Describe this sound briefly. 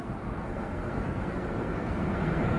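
A KTX-Sancheon high-speed train approaching on the line. After a steady low background rumble.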